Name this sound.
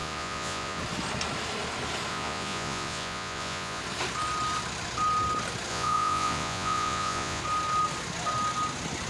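reversing alarm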